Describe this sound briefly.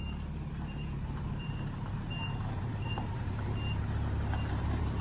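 Komatsu D51PX bulldozer's diesel engine working, its load swelling and easing.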